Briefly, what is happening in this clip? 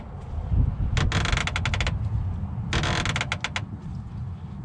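Plastic radiator drain petcock being screwed back in by hand.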